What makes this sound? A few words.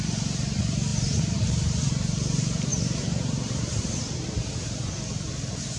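background rumble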